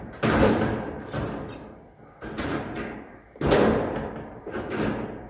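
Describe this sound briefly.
Wire fence mesh clanking and rattling against the workbench as it is handled, bent and cut with pliers.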